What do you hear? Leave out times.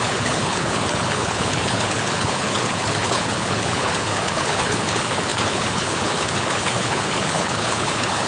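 Gentle rain ambience track.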